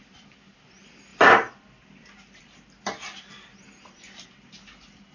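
Wooden spoon stirring shrimp and tomatoes in a stainless-steel pan, with small scrapes and clicks, one sharp knock about a second in and a softer one about two and a half seconds in, over a faint steady hum.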